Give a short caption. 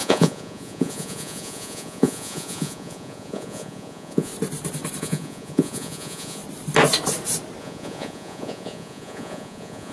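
Paper and craft tools being handled on a tabletop: scattered taps, clicks and rustles.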